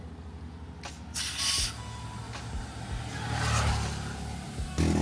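Short bursts of air hissing from a car tyre's valve as an air-hose chuck is pressed onto it, the sharpest about one and a half seconds in, over a steady low rumble that gets louder near the end.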